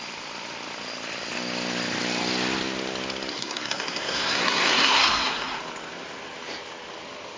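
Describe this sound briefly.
Small two-stroke auxiliary engines of motorized bicycles running as riders pass close by one after another.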